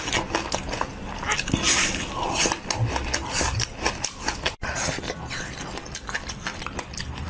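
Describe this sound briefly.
Close-miked biting and chewing of hard frozen ice treats: repeated crisp cracks and crunches as pieces of ice are bitten off and chewed.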